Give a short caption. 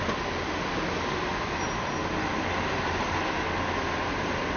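Heavy diesel earthmoving machinery, a crawler bulldozer and dump trucks, running steadily at work.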